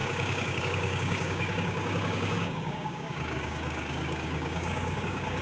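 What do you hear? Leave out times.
Sonalika 47 tractor's diesel engine running steadily as the tractor drives along, heard close up from the driver's seat.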